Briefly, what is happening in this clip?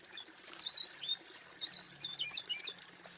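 Small stream trickling and splashing steadily.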